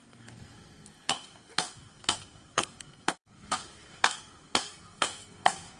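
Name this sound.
knife chopping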